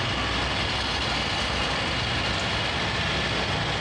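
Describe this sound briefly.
Boeing 757 jet engines running, a steady loud rush with a faint high whine.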